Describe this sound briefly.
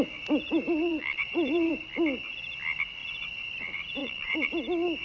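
Frog chorus.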